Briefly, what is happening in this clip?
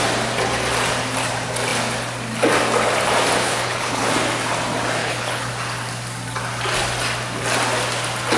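Pool water splashing and sloshing as a Borzoi paddles.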